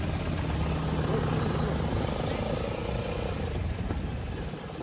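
Honda XR190 motorcycle's single-cylinder engine running as the bike rides along, a steady low rumble that eases off slightly near the end.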